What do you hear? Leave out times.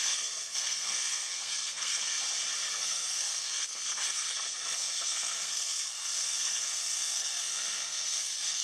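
Hand-held plasma cutter's arc cutting a circle through steel plate.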